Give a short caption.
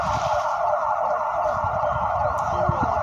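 A siren wails without a break, a fast, repeating sweep in pitch at a steady level.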